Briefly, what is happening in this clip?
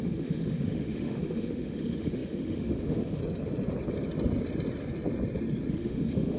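Steady low wind rumble buffeting the microphone.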